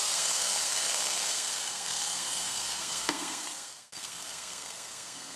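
Fresh sprouted greens sizzling in hot oil in a non-stick pan, a steady frying hiss that drops abruptly to a quieter sizzle about three and a half seconds in. A single light tap comes shortly before the drop.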